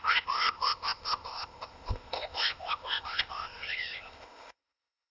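High-pitched laughter in quick bursts, several a second, thinning out and then cutting off abruptly about four and a half seconds in.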